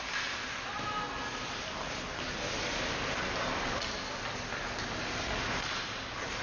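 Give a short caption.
Ice hockey arena crowd noise: spectators' voices and calls mixed into a steady din.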